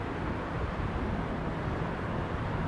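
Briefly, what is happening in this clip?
Steady rumble and hiss of distant jet engines from an Airbus A350-900 with Rolls-Royce Trent XWB engines on final approach, with a steady low hum underneath.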